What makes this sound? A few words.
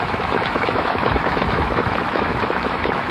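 applause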